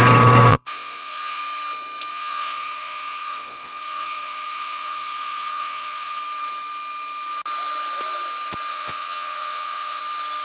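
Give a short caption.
Metal lathe running under power while a boring bar, fed by hand on the compound slide, cuts a 4-degree taper inside a pulley bore: a steady motor and gear hum with cutting noise.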